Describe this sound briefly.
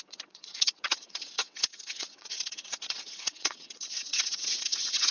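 Thin clear plastic blister packaging crackling and clicking as it is handled, with small plastic toy accessories rattling inside the tray.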